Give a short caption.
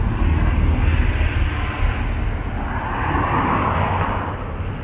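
Road traffic passing on a multi-lane city avenue, a steady tyre-and-engine hum.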